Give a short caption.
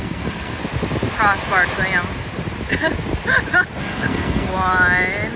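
Surf breaking and washing up the beach, with wind buffeting the microphone. Several short, indistinct vocal calls come through it.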